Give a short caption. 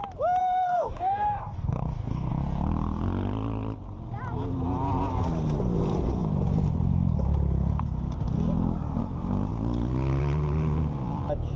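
Off-road racing dirt bikes revving and passing close, their engine pitch rising and falling repeatedly as the riders work the throttle.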